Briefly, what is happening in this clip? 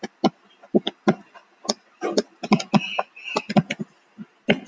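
Stylus tapping and scraping on a touchscreen while handwriting.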